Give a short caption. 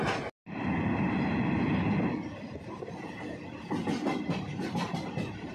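Train running along the track, heard from on board the moving coach: a steady rumble of wheels on rail.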